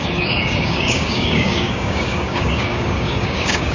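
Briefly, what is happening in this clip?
Outdoor ambience of small birds chirping over a steady background hiss.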